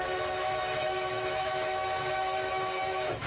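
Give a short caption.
Steam locomotive whistle blowing a held chord of several notes at once.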